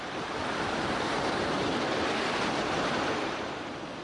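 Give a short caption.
Ocean waves washing onto a shore.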